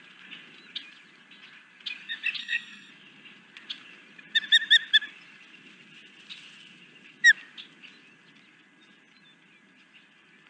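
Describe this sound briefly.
Osprey calling.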